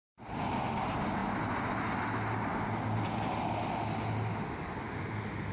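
Road traffic on a city street: a low, steady engine hum under tyre noise that slowly fades over the last couple of seconds.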